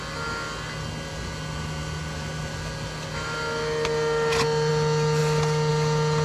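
Steady humming of a CNC mill running a machining job, its higher tone coming in and growing louder a little before halfway. Over it, a cardboard shipping box is handled and folded, with a sharp tap a little after halfway.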